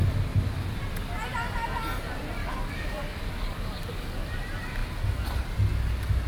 New Taipei City Hall, Banqiao District, Taiwan - In the Plaza
In the Plaza